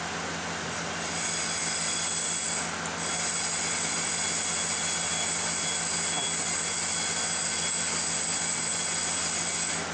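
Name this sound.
hiss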